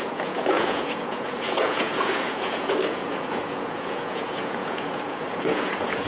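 A nylon first-aid kit pouch being handled: fabric rustling with a few short, sharp clicks and taps as it is tipped onto its side and its flap is pulled back.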